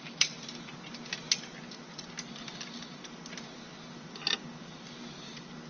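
Small bungee cords being hooked around surf rods and a bicycle frame: irregular sharp clicks and ticks, roughly one a second, with a short cluster of them about four seconds in, over a faint low steady hum.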